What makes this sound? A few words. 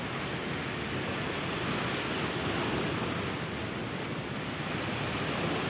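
ocean waves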